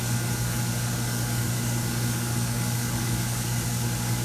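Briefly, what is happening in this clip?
Steady low mechanical hum with an even hiss above it, unchanging throughout.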